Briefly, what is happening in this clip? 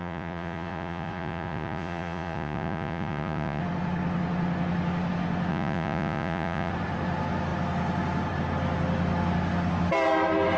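BNSF freight train passing, its diesel locomotive's engine hum growing louder as it approaches.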